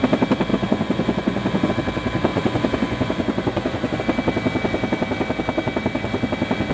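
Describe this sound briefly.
Helicopter rotor and engine noise heard from aboard the aircraft, steady with a rapid beat, across several edited shots.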